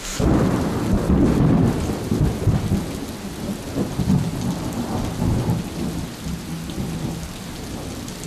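A thunderstorm: a roll of thunder breaks about half a second in, rumbles loudest for a couple of seconds and dies away, over the steady hiss of falling rain.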